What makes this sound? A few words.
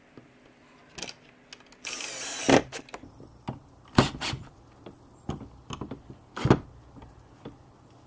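cordless drill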